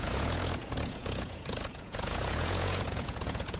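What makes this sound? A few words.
aircraft engine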